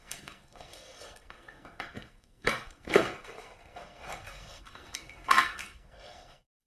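Serving spoon clinking and scraping against a pot as rice is scooped out, with a few louder knocks and one ringing clank about five and a half seconds in. The sound then cuts off to silence.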